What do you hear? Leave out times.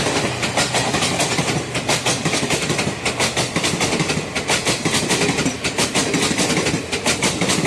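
Express train passing close by at speed behind a WDP4D diesel locomotive.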